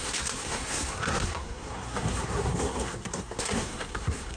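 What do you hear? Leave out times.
Black plastic garbage bags rustling and crinkling as hands rummage through them, with irregular scrapes and knocks.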